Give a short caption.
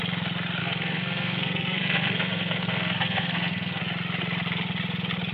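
Small motorcycle engine running steadily as the bike is ridden, a loud, even drone that hardly changes in pitch.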